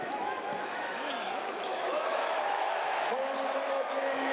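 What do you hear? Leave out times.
Live game sound: a basketball dribbled on the hardwood court, among the voices and calls of players and crowd in the arena.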